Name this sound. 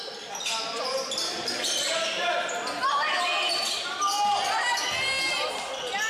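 basketball game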